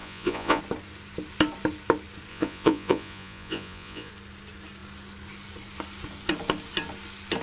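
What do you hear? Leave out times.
Metal spoon scraping and knocking against a pressure cooker as minced meat frying in oil is stirred. The strokes come in quick runs with short pauses, over a steady sizzle.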